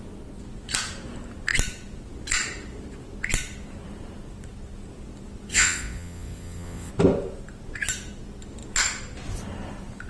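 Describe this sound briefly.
Zippo lighter's hinged metal lid clicking open and snapping shut, about a dozen sharp metallic clicks at uneven intervals.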